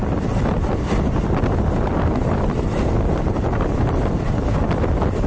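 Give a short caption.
Heavy wind rushing over the microphone at an open doorway of a moving train, with the train's steady running rumble underneath.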